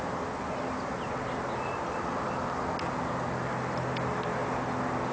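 A steady low engine hum and rumble. Over it come a few isolated sharp taps past the middle: a woodpecker pecking at a wooden utility pole.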